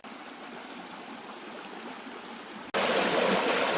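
Muddy, rain-swollen floodwater rushing over rocks, a steady rush of water that jumps much louder about three seconds in.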